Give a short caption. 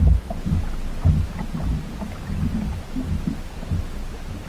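Water knocking and slapping against a small boat's hull, heard as low, irregular thumps and rumble.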